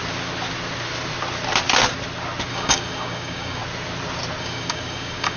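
Laptop's plastic case being turned over and set down on a desk: a short clatter of knocks about two seconds in, then a lighter knock about a second later and a faint tick near the end, over a faint steady hum.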